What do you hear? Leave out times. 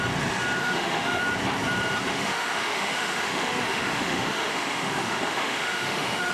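Heavy construction machinery running steadily: the diesel engines of excavators and road rollers working.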